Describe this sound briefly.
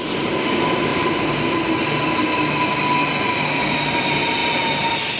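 Renfe Civia electric commuter train entering an underground station and rolling along the platform, a steady rumble with a whine of a few held tones. Three short high-pitched bursts come through.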